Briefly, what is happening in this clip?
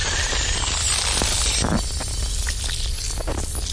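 Horror film soundtrack of distorted, static-like noise over a steady low hum.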